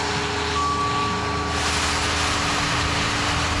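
Steady engine and road rumble of a vehicle driving along, with a brief high steady tone a little under a second in.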